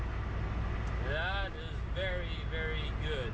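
Steady low rumble of a Volvo 780 semi-truck's Cummins ISX diesel engine and road noise, heard from inside the cab while cruising.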